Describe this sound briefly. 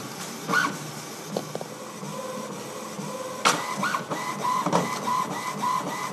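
HP Deskjet Ink Advantage 3545 inkjet printer printing the alignment page after a new ink cartridge is fitted.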